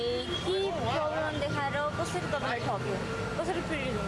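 A woman talking while crying, her voice wavering and breaking in pitch, over a steady low background rumble.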